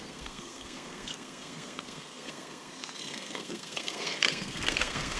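Mountain bike rolling slowly over asphalt: tyre noise with light, irregular clicks and rattles from the bike, getting louder near the end.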